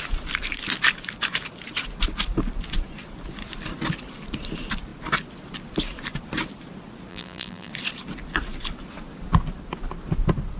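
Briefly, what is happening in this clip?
Slime with clay mixed into it being squeezed, kneaded and pressed by hand, giving faint, irregular little clicks and crackles.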